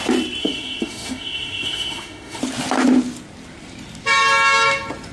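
A cardboard box is handled with a few light clicks, then a loud rustle about two and a half seconds in as the plastic-bagged tripod is tipped out of it. About a second later a vehicle horn sounds once, a steady honk lasting nearly a second.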